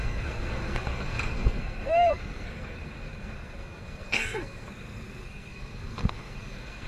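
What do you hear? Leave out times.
Off-road buggy engine running with a steady low rumble as it bounces along a rough dirt track, with a few knocks from the chassis.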